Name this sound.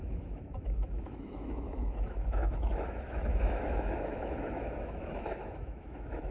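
wind noise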